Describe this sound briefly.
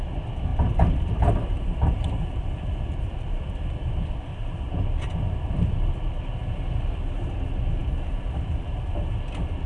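Passenger train running along the track, heard from inside the carriage: a steady low rumble with scattered knocks and clacks of the wheels and carriage, which bunch up several times.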